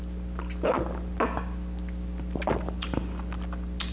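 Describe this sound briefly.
Close-miked mouth sounds after a swig of apple pie soda from a glass bottle: swallowing and wet lip and mouth clicks.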